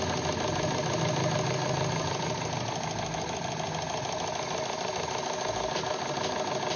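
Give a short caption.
Chevrolet Cruze four-cylinder petrol engine idling steadily and smoothly on a new ignition coil pack: the misfire on cylinder 3 is cured and it now runs clean instead of rough.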